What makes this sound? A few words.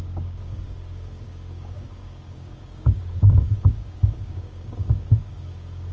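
thumps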